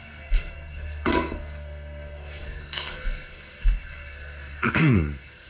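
Kitchen utensils and cookware clinking and knocking as they are handled. A few separate sharp clinks and knocks come first, then a louder clatter about four and a half seconds in, over a low steady hum.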